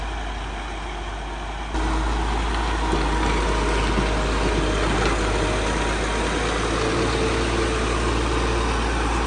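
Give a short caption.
Heavy diesel engine of earthmoving road-building machinery running steadily, swelling and easing slightly in loudness.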